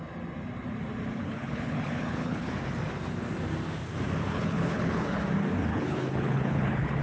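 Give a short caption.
Road traffic passing on a wet road in the rain.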